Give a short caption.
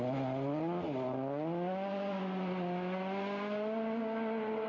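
Rally car engines at full throttle: one engine revs hard, its pitch climbing and dropping again and again with the gear changes and braking.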